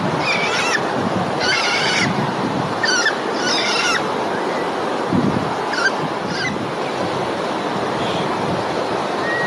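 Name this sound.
animal call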